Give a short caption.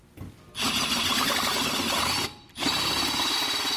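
Cordless drill boring a half-inch hole through an RV sidewall, about 2 inches of sheet metal, wood and another metal layer.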